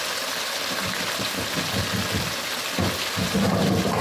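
Pieces of steamed beef sizzling and crackling in hot oil in a karahi, being fried to crisp them. The sizzle swells near the end with a sharp click.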